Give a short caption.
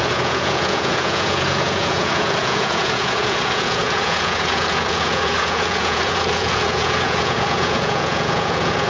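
Bruks 1006 ST truck-mounted wood chipper running under its separate 720 hp engine, a loud steady machine noise.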